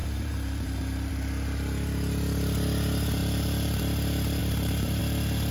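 Yamaha WR155R's single-cylinder engine held steadily at about 4,000 rpm, the low-rpm test, through an RSS full-system stainless-steel aftermarket exhaust, heard close to the silencer. It gets a little louder about one and a half to two and a half seconds in.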